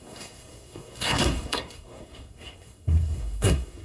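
An interior door being opened: the knob and latch click and the door knocks in a quick cluster about a second in, followed by a low rumble and a few more knocks.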